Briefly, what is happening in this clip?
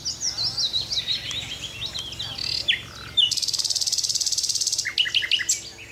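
A songbird singing in separate phrases of rapid, high trills and chirps, with short pauses between the phrases.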